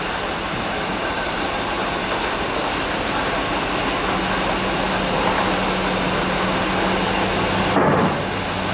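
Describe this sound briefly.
Engine of a 1979 Chevy van, which the owner thinks is a 305 V8, running as the van creeps forward at low speed, getting gradually louder as it comes closer.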